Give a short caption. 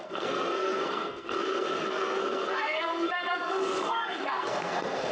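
Hand blender motor driving a chopper-bowl attachment, blending frozen banana with plant milk and peanut butter into a thick ice cream.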